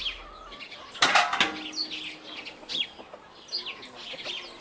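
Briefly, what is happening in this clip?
Birds chirping and chicken-like clucking calls over many scattered small clicks, with a low hum that comes and goes.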